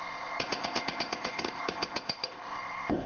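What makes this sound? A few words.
power hammer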